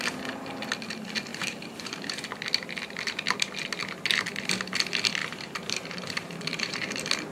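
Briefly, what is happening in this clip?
Ice cubes clinking and rattling against a drinking glass as an iced drink is stirred with a straw.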